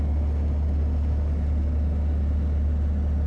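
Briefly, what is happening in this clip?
Amphicar's 1147 cc Triumph Herald four-cylinder engine running steadily while the car cruises afloat, a low, even drone.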